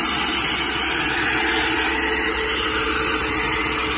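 ProCharger F-1A-supercharged 4.6-litre DOHC V8 of a Mustang SVT Cobra 'Terminator' running steadily at idle, heard close in the open engine bay.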